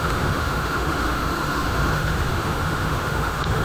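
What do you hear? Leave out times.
Bajaj Discover motorcycle's single-cylinder engine running steadily at road speed, mixed with wind and road noise on a helmet-mounted microphone, with a few light clicks.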